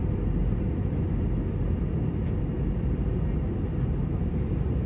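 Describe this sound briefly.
Steady in-flight cabin noise of an Airbus A320: a deep, even rumble of jet engines and rushing air, heard from a seat inside the cabin.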